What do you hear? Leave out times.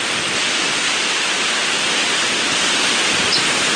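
Ocean surf breaking and washing on a beach, a steady rushing wash of water.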